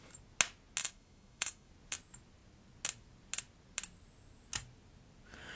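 Sharp snapping clicks of electrical sparks, about eight in all at irregular gaps of roughly half a second, as a test lead is tapped against the output wire of a Wanptek KPS305D switchmode bench power supply set to about 30 volts, dead-shorting its output. Each snap is a short-circuit current spike, which the reviewer judges severe.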